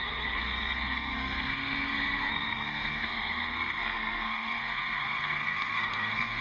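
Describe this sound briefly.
Stock car's engine at race pace, heard from inside the cockpit: loud and steady, its pitch falling and rising as the car lifts for the turns and accelerates down the straights.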